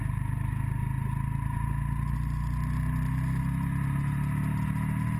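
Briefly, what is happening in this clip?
Onboard sound of a vehicle's engine running steadily under road and wind noise, with a steady whine alongside.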